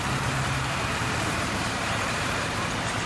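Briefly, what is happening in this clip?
Farmtrac tractors' diesel engines running as they drive in a line.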